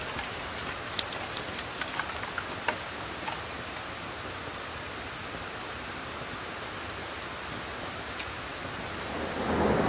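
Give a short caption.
Steady hiss of wind and rain in open scrub.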